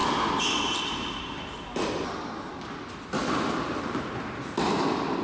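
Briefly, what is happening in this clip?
Tennis ball struck by rackets and bouncing on a hard indoor court during a rally.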